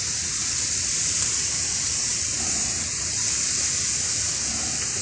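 Sausages and meat sizzling on a charcoal grill, a steady high hiss of fat cooking.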